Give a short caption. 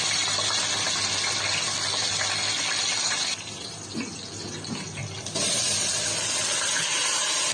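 Two spells of loud, steady rushing noise.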